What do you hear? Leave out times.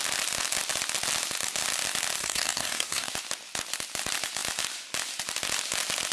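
Consumer firework fountain going off.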